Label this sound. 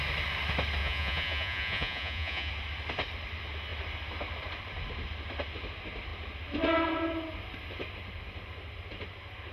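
train horn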